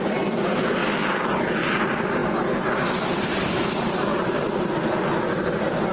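Aermacchi MB-339 jet trainers with turbojet engines flying past in formation: a steady jet rumble, with a whine that slides down in pitch about half a second in as they pass.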